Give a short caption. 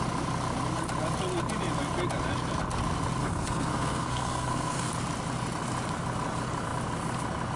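An SUV engine idling steadily, with faint voices in the background and a few faint clicks.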